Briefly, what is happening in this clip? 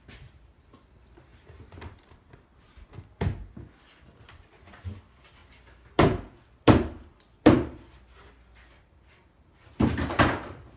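Black plastic tubs being handled and set down upside down on compost bedding: irregular knocks, bumps and scrapes of hollow plastic.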